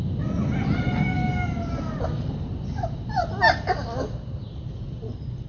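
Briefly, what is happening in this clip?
Young Labradoodle puppies whining and yelping.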